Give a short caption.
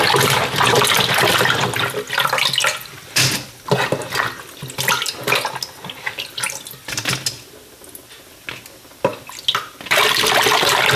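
Okra pods being swished and rubbed by hand in a stainless steel pot of water in a sink: irregular splashing and sloshing with small knocks against the pot.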